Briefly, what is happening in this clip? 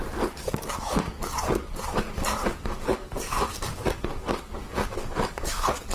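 Fluffy freezer frost crunching as it is bitten and chewed and handled in gloved hands, a dense run of crisp crackles.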